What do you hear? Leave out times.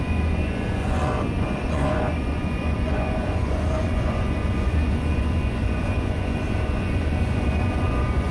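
Electric key-cutting machine running steadily with a low hum and a high whine, its cutter working a key blank.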